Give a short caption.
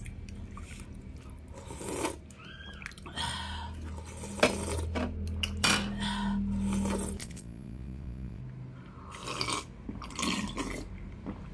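Close-up eating sounds: instant noodles being slurped and eaten, with chopsticks and a metal spoon repeatedly clicking, clinking and scraping against plates and a bowl.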